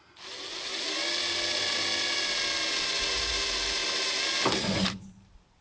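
Small cordless drill drilling a pilot hole with a little bit through the truck's body panel. The motor spins up with a rising whine, runs steadily for about four seconds, gives a short louder burst and then stops.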